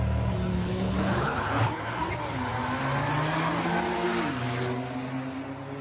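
High-powered sports car accelerating hard from a drag-strip launch, its engine note climbing and dropping at gear changes, with tyre squeal.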